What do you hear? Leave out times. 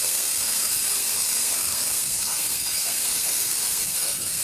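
Steam hissing steadily from a miniature live-steam locomotive.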